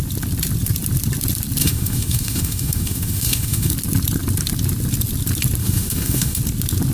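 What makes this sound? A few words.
noise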